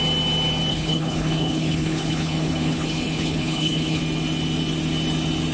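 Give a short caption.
Helicopter engine and rotor noise heard from inside the passenger cabin in flight: a loud, steady drone with a thin high whine above it.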